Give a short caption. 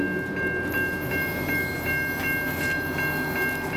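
A diesel-hauled passenger train passing on a curve. Steady high-pitched wheel squeal sounds as the locomotive comes round the curve.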